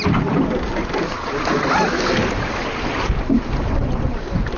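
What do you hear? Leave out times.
Wind on the microphone and choppy sea water washing around a small fishing boat.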